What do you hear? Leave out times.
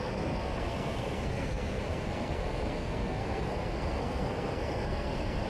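Steady rushing of turbulent tailwater churning below a dam, an even unbroken roar of water.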